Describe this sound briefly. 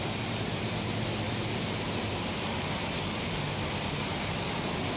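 Automatic grain cleaning and destoning machine running: a loud, steady mechanical noise with a low hum under an even hiss, as the vibrating sieve deck and blower sort the grain.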